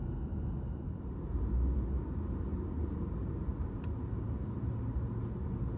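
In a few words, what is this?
jet engine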